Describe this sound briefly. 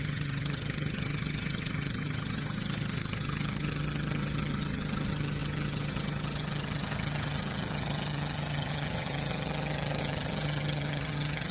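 Lister diesel engine of a Power Pony garden tractor running under load while it tows a ride-on mower.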